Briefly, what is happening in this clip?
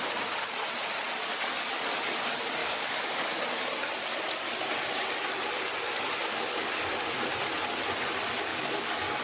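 Scott Falls, a thin waterfall pouring off a rock overhang and splashing steadily into a shallow pool, heard up close from underneath the ledge. The water noise is loud and even throughout.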